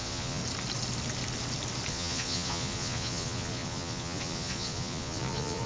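Food frying in a wok on a gas stove: a steady sizzling hiss with scattered small crackles and pops.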